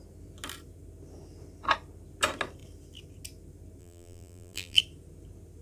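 Small blue-handled scissors handled and snipping thread: a few scattered sharp clicks, with the sharpest pair about four and a half seconds in.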